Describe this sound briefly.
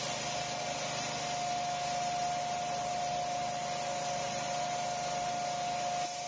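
Polystyrene concrete block production line machinery running steadily: a constant whine with two held tones over a strong hiss, without distinct knocks or clanks.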